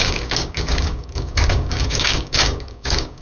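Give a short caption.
Foil wrapper of a Panini Prizm Premier League hobby pack crinkling and tearing as it is ripped open by hand, in several crackly bursts with short pauses between them.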